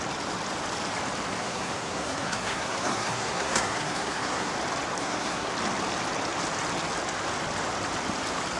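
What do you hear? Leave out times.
Water rushing steadily through a narrow walled channel and under a bridge arch.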